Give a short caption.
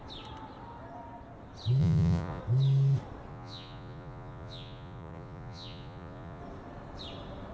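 A car door shuts with a single thump.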